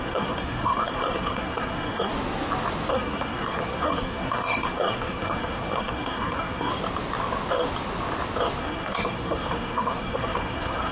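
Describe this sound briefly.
Metal spoon stirring liquid in a glass dish, clinking and scraping against the glass in a run of light, irregular ticks, with a few sharper clinks.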